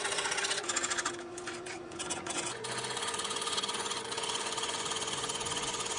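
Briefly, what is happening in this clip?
Woodworking power tool motor running while cutting and shaping wood, its hum shifting in pitch in steps, with stretches of rasping strokes on wood.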